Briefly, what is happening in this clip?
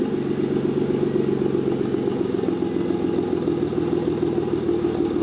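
Toyota Supra's twin-turbo 2JZ-GTE straight-six idling steadily on a cold start, heard at the tip of an HKS carbon titanium catback exhaust.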